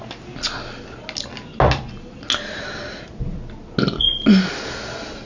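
Close-miked mouth sounds of sipping soda through a straw and swallowing: a series of short wet clicks and gulps, the loudest about one and a half seconds in, then a longer breathy sound about four seconds in.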